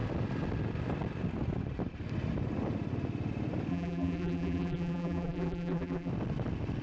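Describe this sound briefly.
BSA WM20 motorcycle's single-cylinder side-valve engine running steadily under way at road speed.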